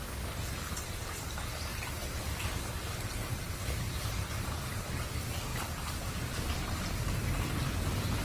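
Water running steadily from a floating-faucet tabletop fountain and splashing into its basin, over a steady low hum.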